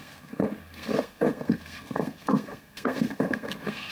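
A pestle mashing cooked tomatoes and chile in a ribbed clay chilmolero bowl, a wet squishing and grinding in irregular strokes, about two a second.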